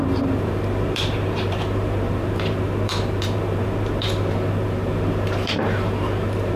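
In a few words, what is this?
spoon and bowl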